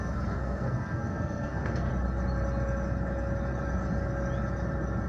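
Diesel engine of a Komatsu PW140 wheeled excavator running steadily as the machine swings and digs soil, heard as a continuous low drone with a thin steady whine.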